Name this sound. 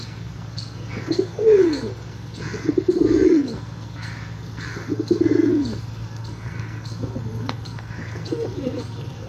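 pigeon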